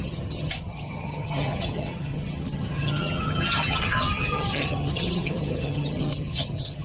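Hand swishing and splashing water in a steel plate while rinsing sliced onions, with frequent sharp clinks of bangles and fingers against the steel.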